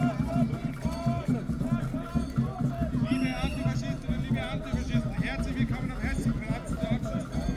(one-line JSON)
{"title": "Hessenplatz, Linz, Österreich - antifaschistische Kundgebung gegen den burschenbundball", "date": "2015-01-10 19:30:00", "description": "antifaschistische kundgebung gegen den burschenbundball am hessenplatz", "latitude": "48.30", "longitude": "14.29", "altitude": "264", "timezone": "Europe/Vienna"}